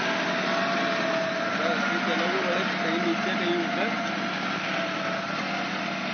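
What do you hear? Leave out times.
John Deere 5050 D tractor's three-cylinder diesel engine running steadily under load as it pulls a chisel plough through the soil, its note drifting slightly in pitch.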